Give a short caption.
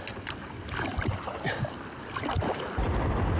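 Stand-up paddleboard paddle strokes: water splashing and dripping off the blade.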